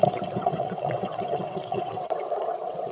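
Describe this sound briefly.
Underwater sound picked up through a camera's housing during a scuba dive.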